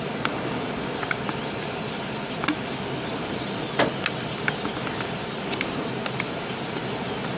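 Outdoor bush ambience: a high insect note pulsing at a regular beat, scattered short bird chirps, and a few sharp clicks, the loudest about two and a half seconds and four seconds in.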